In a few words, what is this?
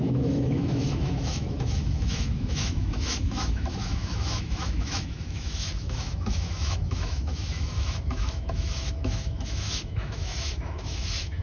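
paint brush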